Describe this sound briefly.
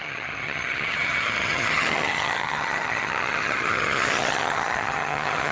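Road and wind noise of a moving vehicle, rising and falling in loudness.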